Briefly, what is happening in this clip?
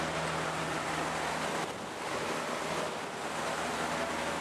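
Light single-engine Cessna's piston engine and propeller at climb power, heard from inside the cabin as a steady drone with wind rush.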